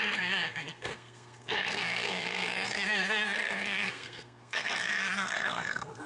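Italian greyhound growling in three long bouts with short breaks between, with brief high rising whines at the start and end. She is upset at being disturbed in her bed.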